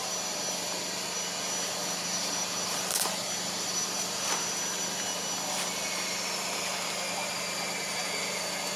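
Steady background hiss with a faint high whine that slowly drops in pitch, broken by one sharp click a little under three and a half seconds in and a few fainter clicks.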